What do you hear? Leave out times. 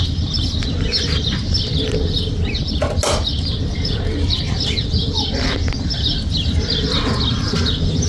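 Birds chirping continuously in a dense chorus of short, high calls.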